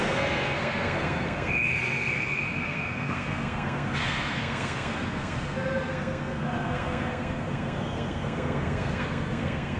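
Indoor ball hockey rink ambience: a steady rumbling drone that fills the large hall, with distant shouts from players at the far end. A high held tone sounds about two seconds in.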